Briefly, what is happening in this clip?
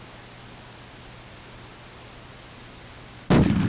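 A balloon filled with hydrogen and oxygen detonating.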